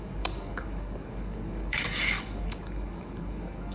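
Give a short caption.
A child's metal spoon clinking and scraping against a stainless steel divided food tray.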